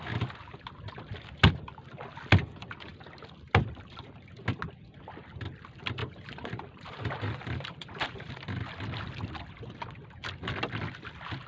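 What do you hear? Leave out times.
Wind and sea noise around a small wooden outrigger boat.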